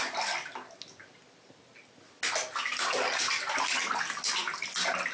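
A baby slapping his hands in the water of a plastic infant bathtub. The splashing dies away, there is a short lull of near quiet, and then quick, continuous splashing starts about two and a half seconds in.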